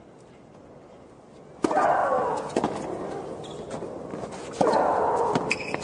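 Tennis rally: Maria Sharapova's loud shriek-grunt as she strikes her serve about two seconds in, with the sharp pop of racket on ball. Further ball strikes and bounces follow, and a second long shriek comes with her groundstroke about five seconds in.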